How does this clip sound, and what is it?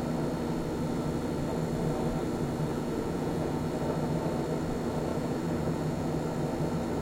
Fridge compressor quietly humming.
recorded with zoom h4n unprocessed
ambient, appliance, background, compressor, fridge, hum, kitchen, noise, refrigerator